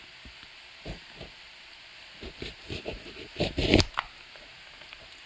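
Mayonnaise squeezed out of a plastic squeeze pouch into a glass bowl: scattered short, soft sounds from the pouch and its squirts, with a louder cluster about three and a half seconds in.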